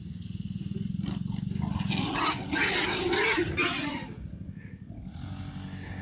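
Small dirt bike engines buzzing at a distance, with a louder rough outburst of some other kind from about two and a half to four seconds in.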